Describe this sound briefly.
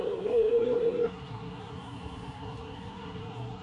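Telephone ringback tone on a smartphone's speakerphone while an outgoing call rings unanswered.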